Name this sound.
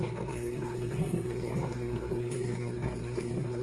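hum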